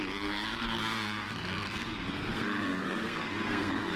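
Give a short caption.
Motocross bike engines revving, the pitch climbing and dropping over and over with throttle and gear changes.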